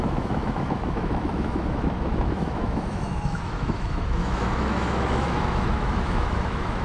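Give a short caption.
Bulldozer's diesel engine running steadily as the machine works.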